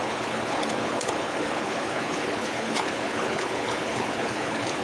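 Steady background hiss with a few small, faint clicks from parts being handled and a double-ended nut being fitted into a Singer 306K sewing machine motor housing. The sharpest click comes about a second in.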